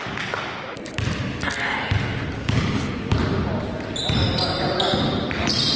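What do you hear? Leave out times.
A basketball bouncing on a hardwood gym floor during a game, with players' voices echoing in the large hall.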